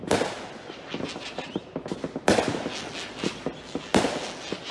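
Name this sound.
fireworks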